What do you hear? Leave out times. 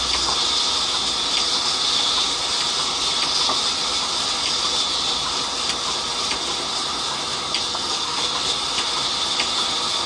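A band sawmill running with its blade cutting through a mahogany slab: a steady high hiss throughout.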